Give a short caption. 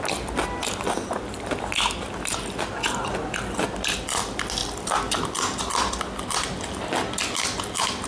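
Close-miked chewing of fried fish eaten by hand, with many sharp, irregular crunches and mouth clicks.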